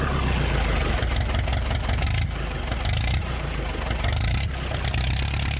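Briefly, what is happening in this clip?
Ostrówek K-162 backhoe loader's diesel engine running as the machine is driven, its revs rising and falling, with a few brief dips in level.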